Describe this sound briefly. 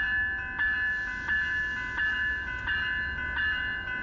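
A COASTER commuter train rolling slowly into the station, its engine rumbling low, while level-crossing bells ring steadily with a regular pulse.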